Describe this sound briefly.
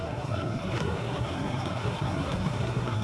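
Motorcycle engine running steadily as the bike is ridden along a road, a constant low hum.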